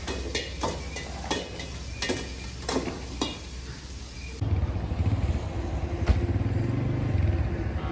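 Metal ladle clanking and scraping in a karahi wok of mutton sizzling over a high gas flame, with sharp strikes about twice a second. About four and a half seconds in this gives way abruptly to a steady low rumble.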